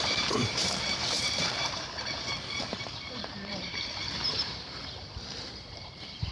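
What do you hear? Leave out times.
Water sloshing and splashing as a horse swims through a pool, its legs churning the water.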